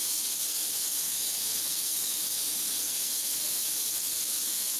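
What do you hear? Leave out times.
Machining centre milling steel, with a steady high hiss throughout.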